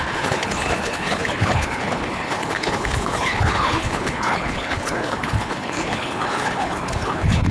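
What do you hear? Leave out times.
A horse's hoofbeats at a canter on a sand arena, with people talking in the background.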